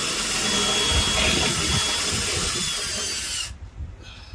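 Power drill with a long bit running, boring up from underneath through a sapele bed board, with a thin steady whine over the cutting noise; it stops suddenly near the end.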